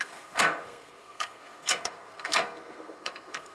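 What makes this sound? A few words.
clicks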